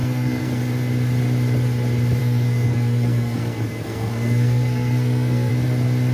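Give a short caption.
Small motorboat's engine running steadily with the boat under way.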